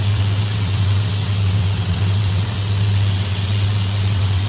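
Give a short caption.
Compressed-air paint spray gun hissing steadily as 2K clearcoat is sprayed.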